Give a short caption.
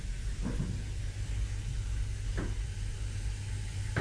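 Commercial kitchen noise.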